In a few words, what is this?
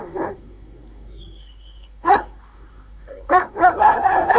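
dog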